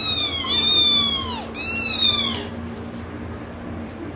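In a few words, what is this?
kitten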